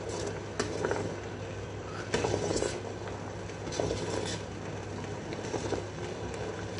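Steel spoon scraping and clinking against the bottom and sides of a steel pot in irregular strokes, stirring milk reduced to thick khoa, kept moving so it doesn't stick and brown. A faint low hum sits underneath.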